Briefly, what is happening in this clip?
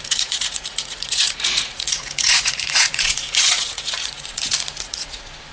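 Foil wrapper of an Upper Deck hockey card retail pack being torn open and crinkled by hand.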